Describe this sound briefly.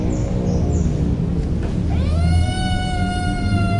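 Young domestic cat meowing over and over: about seventeen high, rising-and-falling meows, two of them longer drawn-out calls, over a low steady rumble.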